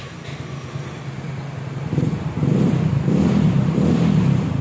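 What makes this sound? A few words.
engine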